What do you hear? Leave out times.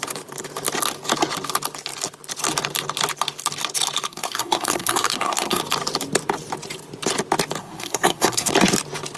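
Photocards and plastic binder sleeves being handled: irregular soft crinkling with small taps and clicks throughout.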